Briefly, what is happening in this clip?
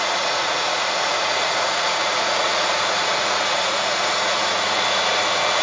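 Valve-refacing grinder running, its stone wheel grinding the 45-degree face of a Chrysler 440 big-block valve turning in the chuck. The sound is a smooth, constant humming ring, the sign of the wheel cutting evenly all the way around the face.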